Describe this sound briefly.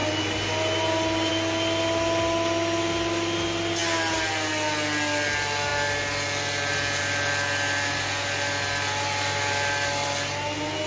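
Porter-Cable benchtop thickness planer running with a high motor whine.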